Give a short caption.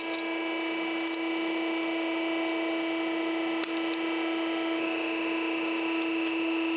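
Wire-crimping press running with a steady mechanical hum as its jaws close on a fitting.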